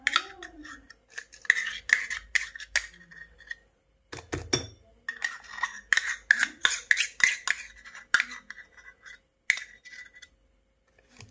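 A spoon scraping and tapping as cocoa cake batter is scooped into a plastic piping bag, with the bag crinkling. Quick scraping strokes, pausing briefly about three seconds in and again near the end.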